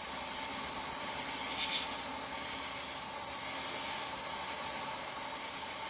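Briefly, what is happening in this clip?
Night insects chirping.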